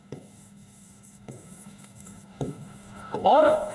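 A pen writing on a board: faint scratching strokes with a few light taps as the letters are drawn.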